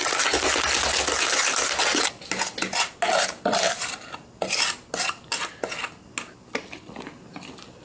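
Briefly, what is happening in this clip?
Batter being mixed in a mixing bowl.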